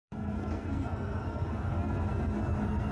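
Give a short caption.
Old Basel tram running on its rails, heard on board.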